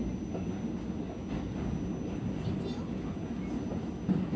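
R46 subway car running through a tunnel: a steady low rumble of wheels on rail, with a single louder thump near the end.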